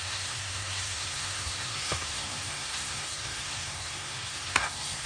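Bean sprouts, carrot and minced pork sizzling in a hot pan as they are stir-fried, a steady hiss. The spatula clicks against the pan faintly about one and a half seconds in and sharply near the end.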